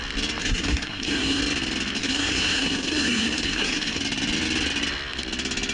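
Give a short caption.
Dirt bike engine being ridden hard, its pitch rising and falling with the throttle and dropping off briefly several times as the rider lets off. Scattered low thumps sound under the engine.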